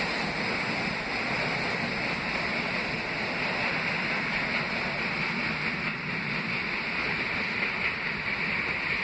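New York City Subway trains running on the track, a steady rushing roar from wheels and cars, as one train pulls away into the tunnel and another comes out of it. The sound cuts off abruptly about a second before the end.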